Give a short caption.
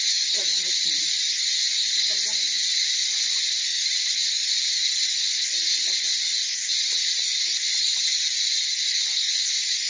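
A steady, high-pitched drone of a chorus of insects.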